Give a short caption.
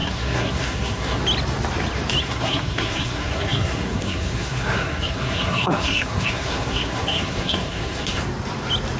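Newly hatched ducklings peeping over and over in short, high chirps.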